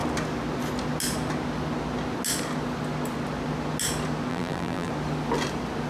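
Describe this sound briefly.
Farrier's steel hand tools working on a freshly shod horse hoof while the nails are clinched and rasped flush: a few separate sharp metallic clicks.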